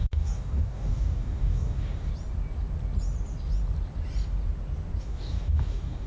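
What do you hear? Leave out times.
Small birds chirping, many short high chirps one after another, over a low steady rumble.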